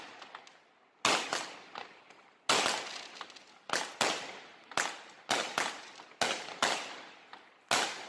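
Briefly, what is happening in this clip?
Aerial fireworks launching and bursting overhead.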